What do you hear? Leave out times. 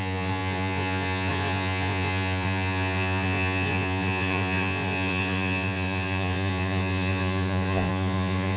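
Diesel engine of an Amazon river passenger boat running steadily under way, a constant low drone, over the rush of water along the hull.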